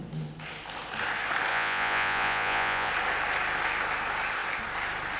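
Audience applauding, swelling about a second in and tapering off near the end.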